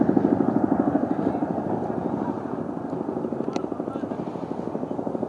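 Ka-52 attack helicopter's coaxial rotors beating in a fast, even rhythm of blade thumps, slowly fading as it flies away.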